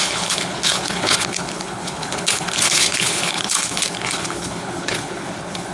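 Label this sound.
paper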